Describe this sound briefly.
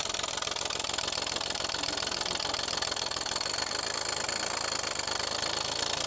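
Handmade model six-cylinder V marine steam engine running on compressed air at very low pressure: a very fast, even beat of exhaust puffs over a steady high hiss of air.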